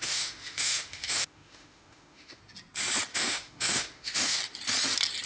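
Aerosol can of clear-coat lacquer spraying in short hissing bursts, about three a second, with a pause of about a second and a half about a second in: a coat of clear lacquer going onto a painted steel axe head.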